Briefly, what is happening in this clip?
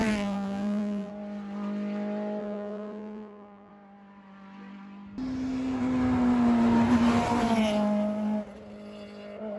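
Rally cars driven flat out on a tarmac special stage, engines at high revs with the pitch climbing and dropping through gear changes.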